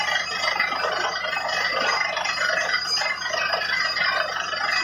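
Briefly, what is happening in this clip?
Truck-mounted borewell drilling rig running steadily while drilling, its air-driven drill blowing slurry up out of the hole.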